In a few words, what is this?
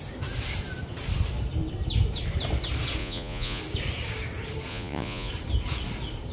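broom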